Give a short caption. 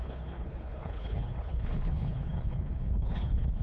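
Diesel engine of a 1984 Peterbilt 362 cabover running steadily as the tractor backs slowly under a detached-gooseneck lowboy trailer, with a thin steady high whine over the rumble.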